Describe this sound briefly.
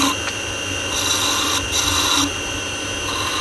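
Ebony spinning on a wood lathe while a turning gouge takes repeated short cuts: a scraping rasp that comes in bursts over the lathe's steady running whine.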